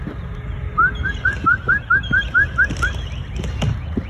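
A person whistling to call a dog: a quick run of about ten short rising whistle notes, about five a second, starting about a second in and lasting about two seconds.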